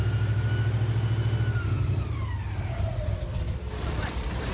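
Airboat engine and propeller running with a steady low drone, the pitch falling in the second half as it throttles down.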